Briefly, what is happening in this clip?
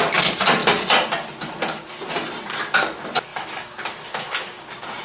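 Irregular knocks, clicks and rubbing of a plastic door-interlock switch bracket being pushed back into place against the sheet-metal chassis of a microwave oven.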